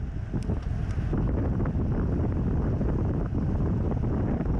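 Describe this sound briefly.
Wind buffeting a bike-mounted action camera's microphone as a road bike rides at speed, a loud steady rumble.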